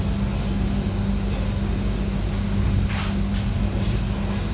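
Running noise inside a stainless-steel executive train coach: a steady low rumble with a constant hum, and a short burst of noise about three seconds in.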